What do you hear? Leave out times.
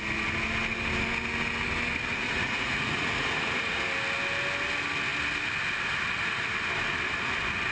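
Sport motorcycle engine running hard around a race track, its pitch rising and falling repeatedly with throttle and gear changes, under heavy wind rush on the rider's camera.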